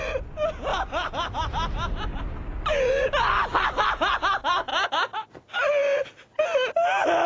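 A young man's hysterical, breaking laughter in Japanese anime voice acting: rapid repeated bursts of laughing that rise and fall in pitch, over a low rumble that fades out about halfway through.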